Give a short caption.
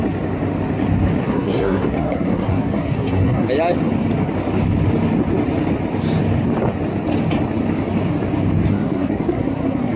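Boat engine running steadily with water rushing past the hull, with people's voices in the background.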